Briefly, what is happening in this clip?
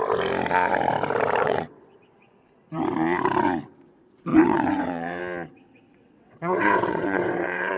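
Camel calling.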